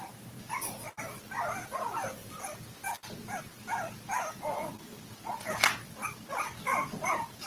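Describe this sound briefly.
Five-week-old toy poodle puppies crying.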